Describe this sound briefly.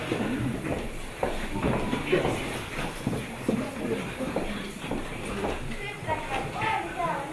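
People speaking on a stage.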